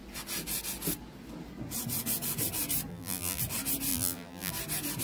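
Hand nail file scraping back and forth on a sculpted acrylic nail in quick strokes, about six a second, in four short runs with brief pauses between: the acrylic is being filed down to shape the nail's sides and take off the excess.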